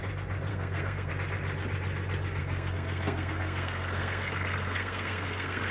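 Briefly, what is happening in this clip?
Pinzgauer 716 4x4 engine started on the key.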